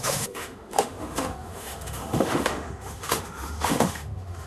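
Cardboard shipping box being handled and shifted: a rustling scrape at first, then several light knocks and bumps spread through, with a low rubbing rumble near the end.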